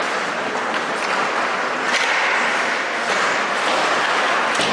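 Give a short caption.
Ice hockey in play: a continuous scraping hiss of skate blades on the ice, with scattered sharp knocks and thuds of sticks and puck against the ice and boards.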